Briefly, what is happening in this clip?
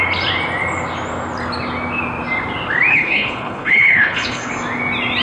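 Several songbirds chirping and singing in short clusters of quick rising and falling notes, over a faint steady background hum.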